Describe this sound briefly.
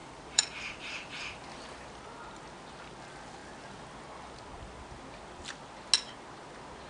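Metal chopsticks clinking against a stainless steel stockpot and a ceramic bowl while noodles are served.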